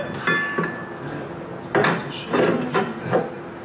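Metal-on-metal clanks and rattles as a loose rear brake caliper and its mounting bracket are handled and set aside. There is a short metallic ring near the start and a few sharp knocks in the second half.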